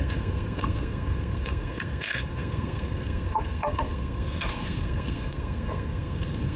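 Knife cutting a bunch of basil on a wooden board: two groups of three sharp knocks, the loudest about two seconds in and the second group about a second and a half later.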